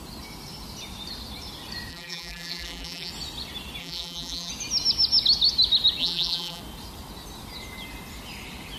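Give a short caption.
Birds chirping and singing in a steady outdoor background.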